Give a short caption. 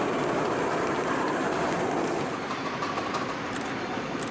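A miniature steam locomotive and its passenger cars rolling past, the wheels clicking over the rail joints against a steady hiss.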